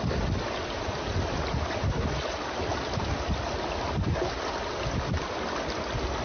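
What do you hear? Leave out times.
Shallow rocky creek flowing and rippling steadily over a stone ledge, with a few brief low thumps now and then.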